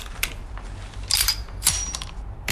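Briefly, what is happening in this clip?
Semi-automatic pistol being handled and checked: a string of about ten sharp metallic clicks and clacks from its action, some in quick pairs.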